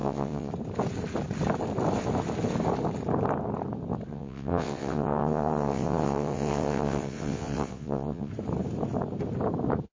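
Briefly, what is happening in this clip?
Wind buffeting the microphone: an uneven, gusting rumble and hiss that never lets up.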